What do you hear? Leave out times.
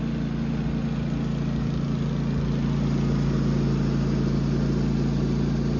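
Wood-Mizer LT15 Wide band sawmill running steadily, its band blade cutting lengthwise through a cypress cant.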